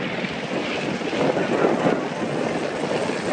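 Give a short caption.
Military H-60-type helicopter flying overhead, its rotor and engine noise growing steadily louder as it approaches.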